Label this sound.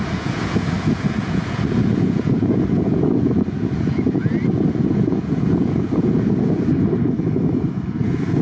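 wind noise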